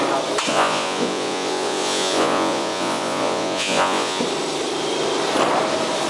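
CNC plate shearing machine running with a steady mechanical noise, with sharp metallic knocks every second or two as a steel plate is fed and clamped, the loudest about four seconds in, along with short bursts of hiss.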